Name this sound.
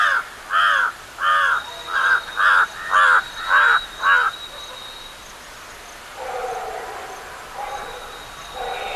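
crow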